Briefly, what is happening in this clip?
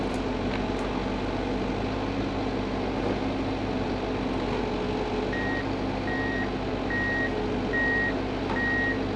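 Ponsse Elk forwarder's diesel engine running steadily as the loaded machine drives.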